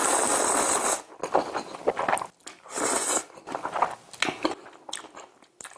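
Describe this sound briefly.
Close-miked eating: wet chewing with crisp crunches from a lettuce-wrapped bite.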